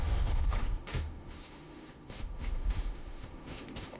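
A tarot deck being handled, with soft rustles and light taps as cards are shuffled and one is laid on a wooden tabletop. A low handling rumble in the first second.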